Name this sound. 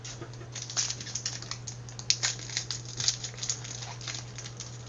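card pack wrapper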